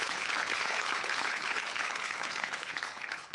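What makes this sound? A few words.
audience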